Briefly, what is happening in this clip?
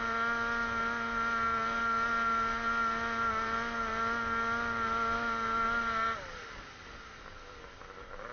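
Small racing boat's engine running hard at a steady high pitch, heard from on board.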